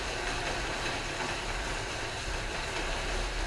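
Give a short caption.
Two stationary exercise bikes whirring steadily as their flywheels spin under hard sprint pedalling, with a few faint clicks from the drive.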